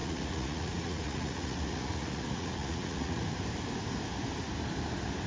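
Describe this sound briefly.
Steady roar of a waterfall and fast-flowing river water, an even rushing noise with no breaks.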